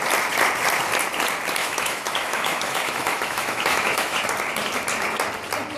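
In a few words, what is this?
applause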